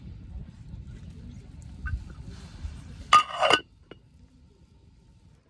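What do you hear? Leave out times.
An aluminium lid set down onto an aluminium cooking pot.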